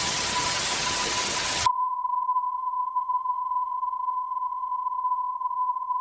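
Loud television static hiss, then about two seconds in it switches abruptly to a single steady test-card beep tone that goes with colour bars, which cuts off suddenly at the end.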